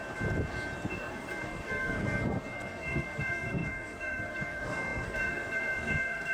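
Horn of an approaching Norfolk Southern freight led by a GE C40-9W locomotive, sounding a held chord of several steady notes that stops about a second before the end, over a low rumble.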